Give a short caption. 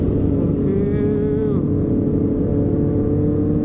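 Motorcycle engine running steadily at cruising speed, its pitch drifting slowly up and down.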